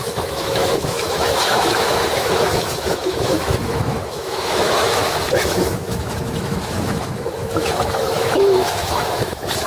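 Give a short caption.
Wind buffeting the microphone over shallow sea water lapping against a concrete seawall.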